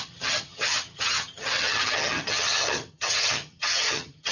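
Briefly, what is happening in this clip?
Cordless drill driving a self-drilling screw through a wooden batten into the van's sheet-metal wall.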